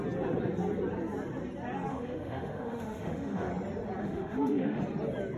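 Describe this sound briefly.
Chatter of many people talking at once in a large hall.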